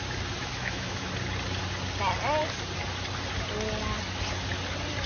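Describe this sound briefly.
Water running steadily through a wooden sluice trough, with a low steady hum underneath.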